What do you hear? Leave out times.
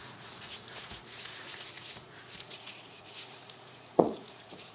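Close-up handling sounds of dough prep: the crinkle and rustle of plastic food gloves, a plastic bench scraper cutting and tapping dough on a silicone mat, and dough pieces being pressed and shaped.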